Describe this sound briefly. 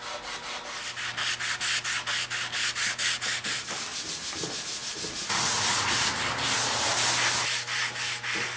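Cloth rag wet with alcohol rubbed briskly over the old shellac finish of an antique wooden chair, in runs of quick back-and-forth strokes with pauses between. The alcohol is dissolving and reviving a finish clouded by water damage.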